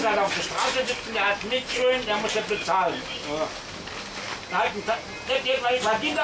berlin, werbellinstraße: flohmarkt - the city, the country & me: flea market
an old man sits on a chair of a vender and explains him that all members of his family are thieves
the city, the country & me: august 22, 2010